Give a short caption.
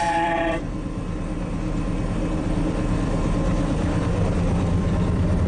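Steady low drone of the GE Dash 9 locomotive's diesel engine running.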